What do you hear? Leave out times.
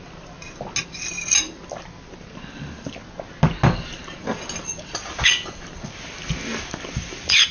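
Forks and spoons clinking and scraping against ceramic plates and bowls during a meal: irregular sharp clinks, some in quick runs.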